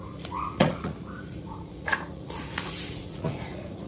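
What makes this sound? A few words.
spoon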